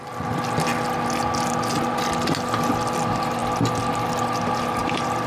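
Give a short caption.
A wooden spoon stirring macaroni and cheese in a foil pan, wet and sloppy, with a few sharp clicks, over a steady hum.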